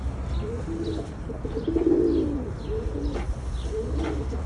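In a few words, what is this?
pigeon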